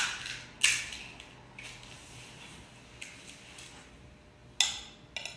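Crisp, hollow golgappa (pani puri) shells cracking as they are poked open with fingers: a handful of sharp crackles, the loudest two in the first second.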